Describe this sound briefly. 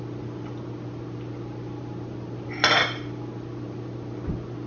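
A metal fork tapping and scraping on a ceramic plate while French toast is cut and eaten.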